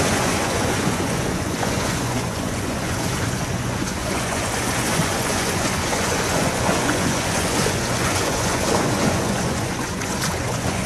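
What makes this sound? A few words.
wind and waves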